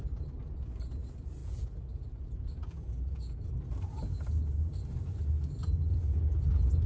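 Van engine and tyres rumbling, heard from inside the cab as it creeps over packed snow onto a snowbank to park. The rumble swells about four and a half seconds in as it pushes up onto the bank.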